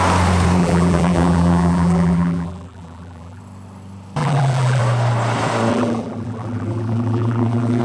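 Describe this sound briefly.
Race car's engine running hard on a track lap, its note rising and falling as the car accelerates, lifts and brakes through the corners.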